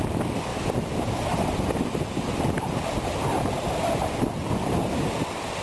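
Strong wind buffeting the microphone with a loud, uneven rumble, over the wash of choppy river waves lapping at the shore.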